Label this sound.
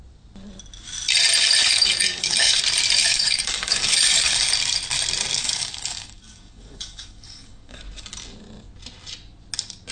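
cereal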